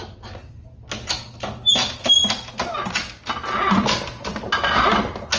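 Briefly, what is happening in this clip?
Steel dies and fittings clinking and knocking on a hydraulic bench press as a coin ring is set on the die and pressed.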